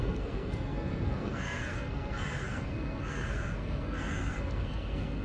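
A crow cawing four times in an even series, starting about one and a half seconds in, over a steady low rumble.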